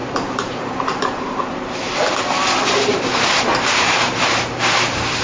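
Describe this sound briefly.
Scattered small plastic clicks from a computer mouse operating the TV box menus.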